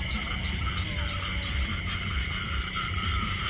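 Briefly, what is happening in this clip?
Night chorus of frogs and insects calling in flooded rice fields: many rapid pulsing calls layered over one another, with a low rumble underneath.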